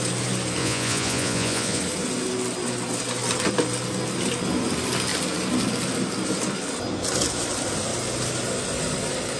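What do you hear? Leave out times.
Dyson DC04 upright vacuum cleaner running steadily while it is pushed back and forth over carpet, picking up grit.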